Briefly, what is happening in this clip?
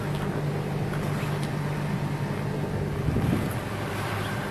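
A vehicle engine idling: a steady low hum.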